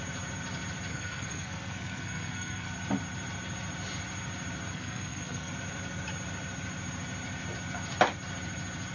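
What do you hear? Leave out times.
Steady background hum with a faint high whine, broken by a few sharp clicks of metal screwdrivers prying at a plastic washing machine pump housing held in a vise.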